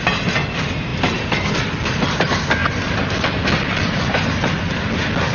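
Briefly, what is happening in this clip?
Freight train of covered hopper cars rolling past, a steady low rumble of steel wheels on rail with frequent irregular clicks and clacks from the wheels.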